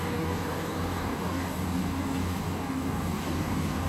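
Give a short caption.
Heavy diesel engine of construction machinery running steadily.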